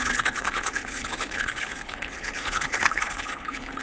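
Stiff bristles of a snow brush scrubbing frost and ice off a car headlight in quick, continuous back-and-forth strokes, with a faint steady hum underneath.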